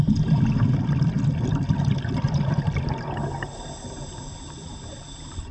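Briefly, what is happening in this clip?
Scuba diver breathing through a regulator underwater.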